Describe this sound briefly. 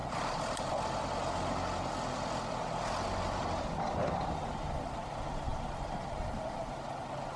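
Tractor and loader engines working hard to pull a heavy steel trawler up the ramp.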